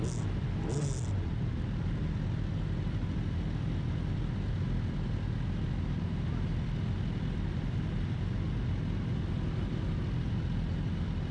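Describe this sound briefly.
Sport motorcycles idling steadily while they wait.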